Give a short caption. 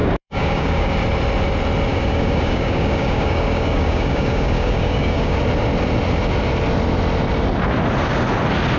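Motorcycle engine running under way with wind rushing over the microphone, the engine note drifting up and down with speed.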